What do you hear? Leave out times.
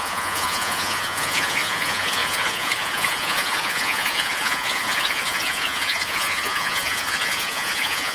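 Model train running on garden railway track: rapid clicking of its wheels over the rails with the whine of its motor and gears.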